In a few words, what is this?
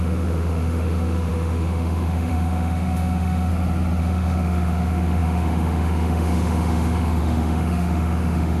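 asphalt paver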